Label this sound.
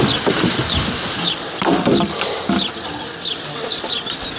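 knocks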